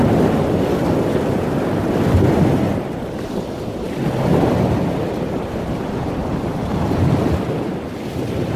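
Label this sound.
ocean waves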